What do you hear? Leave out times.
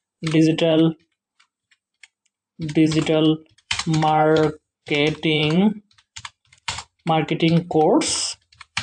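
Typing on a computer keyboard: short runs of key clicks, heard in the gaps between several brief stretches of a man's voice.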